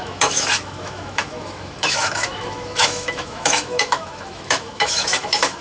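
Metal spoon stirring and scraping through thick chilli paneer gravy in a pan, with irregular scrapes and clinks against the pan over a steady sizzle from the sauce cooking on the flame, as cornflour paste is stirred in to thicken it.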